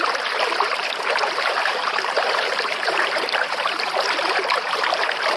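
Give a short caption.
Running water, a steady stream-like rush and trickle.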